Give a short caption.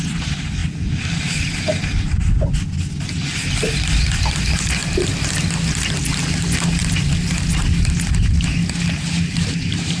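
Wind rumbling on the microphone, steady and low.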